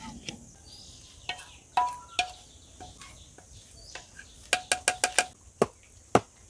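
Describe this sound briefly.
Stainless steel bowl and steel cake tin clinking while cake batter is poured from one into the other.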